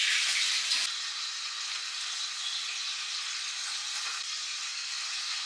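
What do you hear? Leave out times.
Kitchen knife working on a wooden cutting board, peeling an onion and slicing tomatoes: scattered light clicks and taps over a steady hiss.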